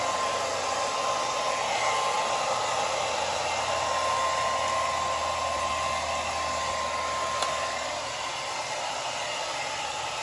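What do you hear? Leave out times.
Handheld hair dryer blowing steadily with a faint whine while blow-drying a dog's thick fur.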